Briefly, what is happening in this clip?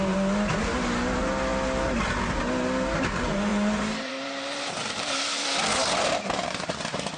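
Mitsubishi Lancer Evolution's turbocharged four-cylinder engine revving hard, its pitch climbing and dropping again and again with the gear changes, heard inside the car.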